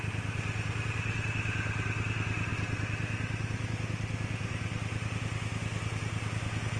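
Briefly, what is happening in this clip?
Kawasaki KVF360 Prairie ATV's single-cylinder four-stroke engine running steadily at an even pitch, close up, with no revving.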